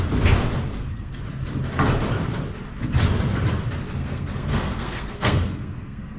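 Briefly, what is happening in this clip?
Heavy steel roller tool cabinet being pushed on its casters over a concrete floor: a low rumble.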